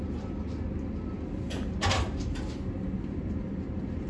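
Eiffel Tower lift cabin in motion: a steady low rumble with light clicks and rattles, and a louder clatter about two seconds in.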